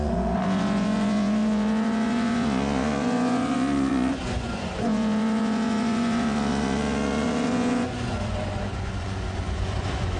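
Toyota 20-valve four-cylinder engine breathing through individual throttle bodies, heard from inside the cabin, pulling hard under full throttle. Revs climb for about four seconds, break for a quick upshift about four seconds in, climb again for about three seconds, then the throttle is lifted and the engine settles back to a steady cruise.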